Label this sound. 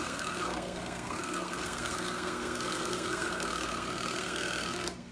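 cordless vacuum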